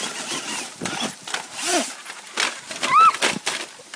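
Dry leaf litter crunching in irregular crackles as a radio-controlled toy truck drives over it, with two short rising-and-falling calls, the louder one about three seconds in.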